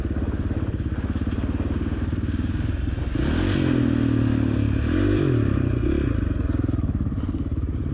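Dirt bike engine running at low revs. It rises in pitch with the throttle about three and a half seconds in, rises and falls again around five seconds, then settles back.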